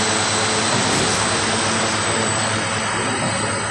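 Automatic saree rolling machine running with a steady mechanical hum.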